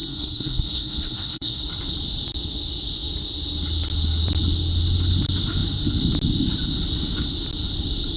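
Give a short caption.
Steady, unbroken high-pitched insect buzzing, the cicada named for this nest-box recording.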